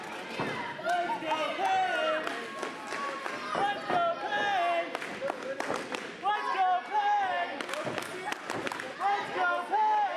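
Raised voices shouting and calling out, sometimes several at once, with a few sharp thumps among them.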